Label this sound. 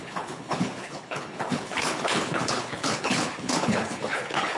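suitcase wheels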